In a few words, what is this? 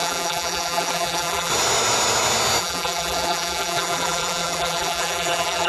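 heat gun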